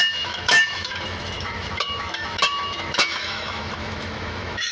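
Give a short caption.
Hammer blows ringing on steel as a concrete pump's S-valve and its worn wear plate are knocked apart.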